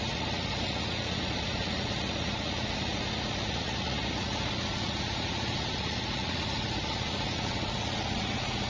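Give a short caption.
A band sawmill running steadily while its blade saws lengthwise through a wadang log, an even mechanical hum under a steady hiss of sawing.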